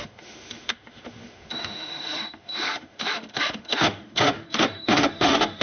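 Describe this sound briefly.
Cordless DeWalt impact driver driving pocket screws into a wooden cabinet panel. The motor whirs with its speed rising and falling.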